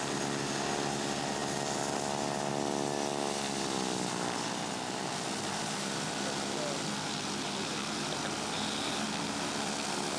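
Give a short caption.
Air Tractor crop-spraying plane's engine and propeller running steadily on the ground.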